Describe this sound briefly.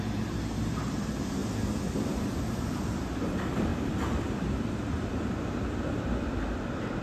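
SEPTA Kawasaki light-rail trolley pulling out of an underground station.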